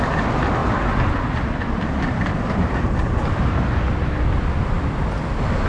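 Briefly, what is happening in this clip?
Continuous low rumble and rushing noise of riding a bicycle along city streets, at a steady level throughout.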